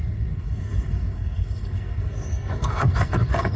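A quick run of several sharp plastic clicks and knocks about three seconds in, as a Kia EV6 cargo-area trim piece is pushed back into place, over a low steady rumble.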